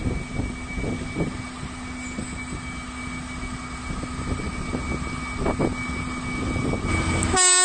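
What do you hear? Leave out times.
Class 73 electro-diesel locomotive running into a station at the head of a test train, its wheels knocking over the rail joints above a steady hum.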